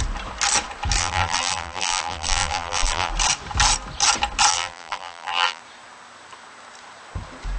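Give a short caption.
A 3/8-inch socket ratchet clicking in two long, fast runs with a short pause between them.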